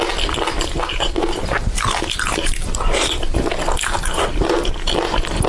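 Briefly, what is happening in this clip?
Close-miked eating: continuous wet chewing and biting of saucy braised meat, full of rapid small mouth clicks and crackles.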